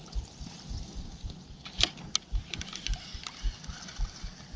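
Spinning reel being cranked at a steady pace to retrieve a lure: a soft rhythmic thump about twice a second, with a few sharper clicks about one and a half seconds in.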